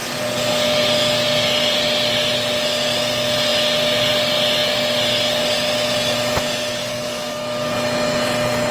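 Vacuum cleaner running steadily with a round nozzle drawn through a cat's fur, a steady hum under an airflow hiss that swells and eases a little. One faint tick about six and a half seconds in.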